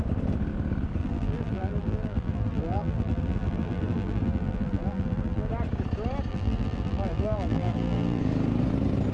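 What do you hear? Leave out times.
Dirt bike engines running at idle.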